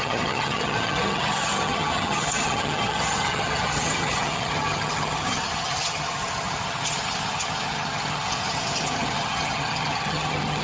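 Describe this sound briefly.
New Holland tractor's diesel engine running steadily.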